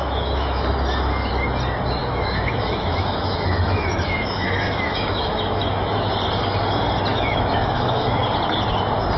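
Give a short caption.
Steady outdoor background noise with a low hum, and small birds chirping with short, fast, high trills now and then.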